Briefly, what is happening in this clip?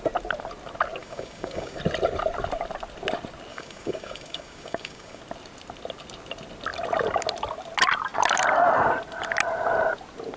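Underwater water movement and bubbling from a diver hauling in a spear line and grappling a speared fish among rocks, with scattered knocks and clicks.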